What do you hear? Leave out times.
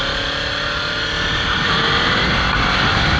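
Kawasaki Ninja 300's parallel-twin engine under way with wind and road noise.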